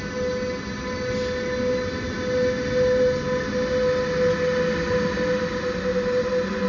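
Koleje Mazowieckie double-deck electric commuter train rolling past alongside the platform: a continuous rumble of wheels on the rails under a steady, unchanging electric whine.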